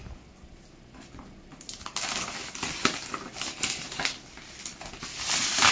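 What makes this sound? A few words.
paper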